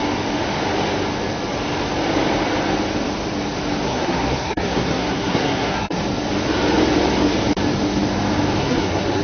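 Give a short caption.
Machinery of a plastic woven-bag recycling line running steadily: a constant mechanical din with a steady hum through it.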